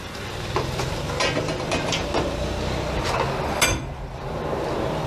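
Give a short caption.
Metal clicks and knocks from a lever-operated bench press being worked to force a used diesel oil filter apart.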